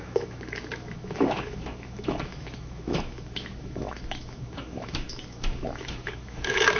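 A person drinking from an insulated tumbler: faint sips, swallows and wet mouth smacks, a scattered string of soft clicks that grows a little louder near the end.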